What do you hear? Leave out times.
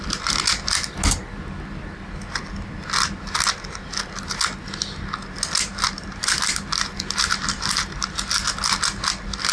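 Original-mechanism 30th Anniversary Rubik's Cube being turned by hand, its plastic layers clicking and clacking in quick bursts of turns broken by short pauses. The cube is stiff, lubed with a little silicone but turning like an unlubed budget cube.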